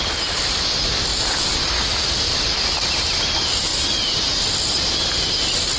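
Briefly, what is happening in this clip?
Chorus of insects.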